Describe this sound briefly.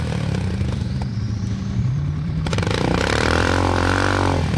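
ATV engine revving hard over and over, its pitch climbing and dropping with each burst, as the machine is driven to spin its way out of a deep snow drift.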